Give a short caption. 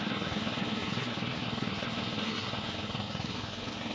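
Wheel Horse garden tractor's small engine running steadily.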